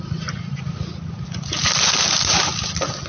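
Rustling that swells about one and a half seconds in and fades within a second, with a single sharp click at its loudest, over a faint steady high hum.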